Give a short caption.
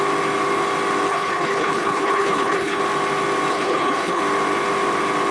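Vertical milling machine running an end mill through an aluminum caliper bracket, a steady hum with a whine.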